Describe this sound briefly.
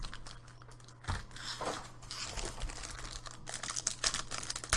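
A cardboard hobby box of 2017 Panini Prizm football cards being opened and its foil card packs handled, with irregular crinkling, rustling and tearing throughout.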